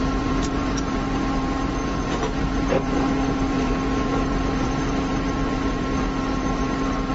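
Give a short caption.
Steady machinery hum made of several fixed tones.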